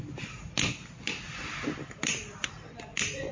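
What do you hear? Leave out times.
Number wheels of a TSA combination lock on a suitcase clicking as they are thumbed round to set a new code after the reset button has been pressed.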